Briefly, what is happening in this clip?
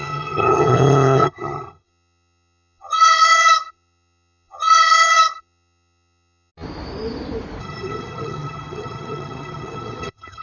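A string of different animal calls one after another, with short gaps between, beginning with kitten meows falling in pitch.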